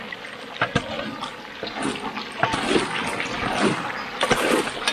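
Metal ladle knocking and scraping against a large cooking pan as pork is stirred: a handful of separate sharp knocks over a steady hiss.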